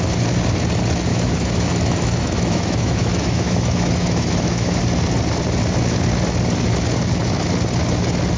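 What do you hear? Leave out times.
R22 air conditioner condensing unit running with its contactor held in by hand: the compressor hums steadily under the rush of the condenser fan, pumping the refrigerant down into the outdoor unit as the low-side pressure falls toward zero.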